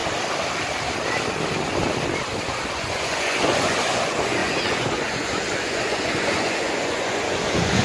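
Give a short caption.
Small waves breaking and washing up on a sandy shore, a steady surf wash.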